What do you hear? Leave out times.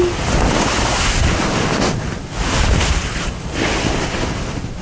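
Bed covers rustling.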